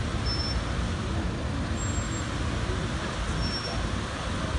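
Steady low rumble of slow-moving street traffic, engines idling and crawling along.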